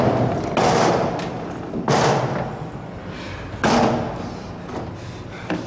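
Four heavy thuds, the first the loudest, coming one to two seconds apart, each dying away slowly after the hit.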